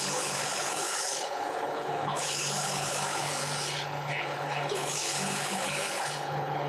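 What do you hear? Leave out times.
Electric abrasive wheel with a steady motor hum, grinding the friction lining of motorcycle brake shoes pressed against it one after another.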